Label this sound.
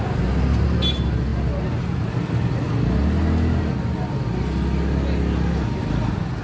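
crowd and engine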